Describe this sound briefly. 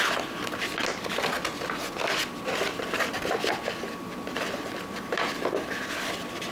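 A sheet of origami paper being folded and creased by hand.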